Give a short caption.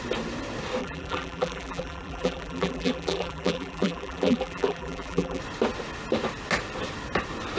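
An irregular series of short knocks and taps on a plastic bowl held upside down over a basin, as risen yeast dough sponge is knocked and scraped out of it.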